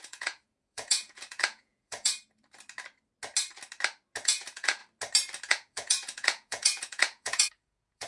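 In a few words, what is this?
clicks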